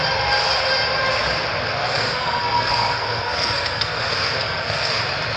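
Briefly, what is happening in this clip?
Stadium crowd noise.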